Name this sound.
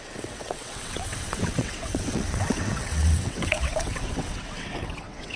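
wind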